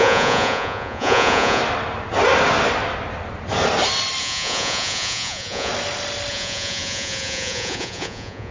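Pneumatic air ratchet driving a rear brake caliper bolt: three short bursts about a second apart, then a longer run with a whine that drops lower partway through. It cuts off near the end.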